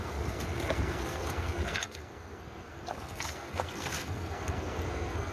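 Stream water splashing and sloshing as a rock is wetted down, over a steady rush of water and wind on the microphone; the rush drops about halfway through, followed by a few short splashes.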